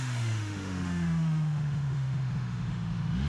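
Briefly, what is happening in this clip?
Snowmobile engines running: a steady idle.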